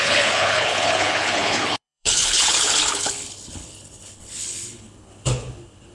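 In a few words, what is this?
pouring water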